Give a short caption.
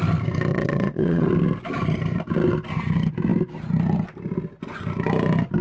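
A lion roaring in a rapid run of about a dozen short, low, grunting calls that ends abruptly.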